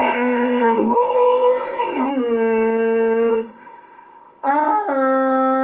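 A man making a long, drawn-out droning tone into a cardboard paper towel tube held to his mouth. The pitch slides down about two seconds in. The tone breaks off for about a second past the middle, then starts again.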